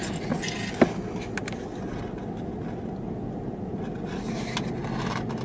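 Steady low hum of a car idling, heard from inside the cabin, with a few sharp clicks and rubbing noises as a handheld camera is moved about against the window.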